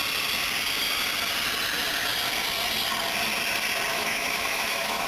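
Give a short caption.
Steam locomotives led by LNER A1 Pacific 60163 Tornado rolling slowly past close by, giving a steady loud hiss of steam and running noise with no distinct exhaust beats.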